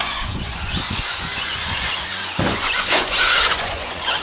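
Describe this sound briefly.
Radio-controlled Traxxas Slash short-course trucks with brushless motors racing on dirt: a high electric-motor whine that rises and falls again and again with the throttle, mixed with short bursts of tyre and gravel noise.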